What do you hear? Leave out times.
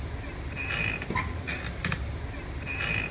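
Hammock creaking as it swings.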